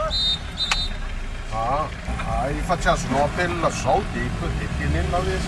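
Steady low engine and road rumble of a small car, heard from inside the cabin as it drives, with a man's voice talking over it.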